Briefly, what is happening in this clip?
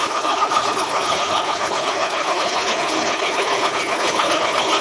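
O scale model freight train rolling past on three-rail track, its wheels clattering over the rails over a steady motor hum.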